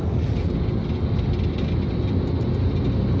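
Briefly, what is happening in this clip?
Steady low rumble of a car driving at highway speed, heard from inside the car: tyre and engine noise.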